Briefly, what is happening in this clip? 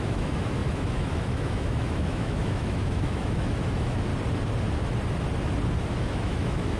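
Steady rushing noise of water flowing at the foot of a dam, even and unbroken, heaviest in the low range.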